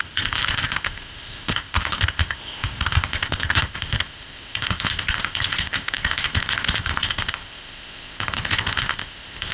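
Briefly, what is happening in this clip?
Typing on an aki27 Cocot46plus keyboard fitted with Keyreative ABS Cherry-profile blank keycaps over Gateron Speed Silver linear switches: fast runs of clacking keystrokes broken by short pauses.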